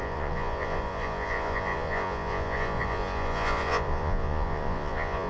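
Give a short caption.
Bicycle pulling away from a stop on an asphalt path.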